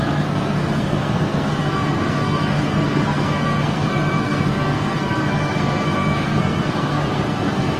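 E6 series Shinkansen train standing at the platform with a steady low hum. Faint, unchanging high tones join the hum about one and a half seconds in.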